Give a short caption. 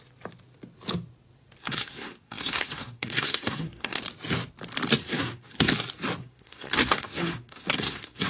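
Hands pressing and squishing slime, giving irregular bursts of sticky crackles and pops.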